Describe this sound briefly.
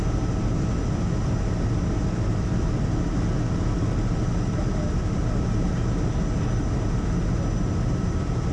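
Helicopter in flight: steady, loud rotor and engine noise with a thin, steady high whine on top.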